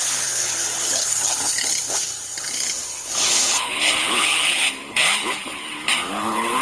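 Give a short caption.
Yamaha YZ85 two-stroke dirt bike engine revving hard close to the microphone, its pitch climbing and dropping again and again as it rides the track.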